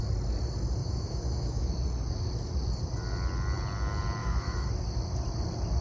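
Steady chorus of insects, a high ringing trill, over a low rumble. About three seconds in, a faint drawn-out call with several pitches bending together sounds for about a second and a half.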